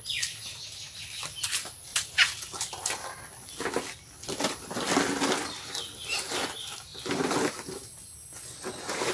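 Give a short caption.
Woven plastic sack rustling and crinkling in irregular bursts as slabs of raw rubber are pushed into it by hand, with a few sharp clicks.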